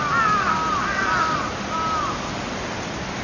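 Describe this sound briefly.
Crow cawing.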